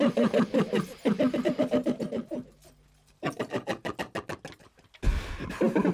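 A voice making fast, pitched pulsing sounds, about eight pulses a second, in three bouts broken by short pauses.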